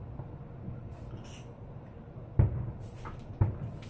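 Aerial firework shells bursting: a loud bang about two and a half seconds in, then a second bang about a second later, with smaller pops around them.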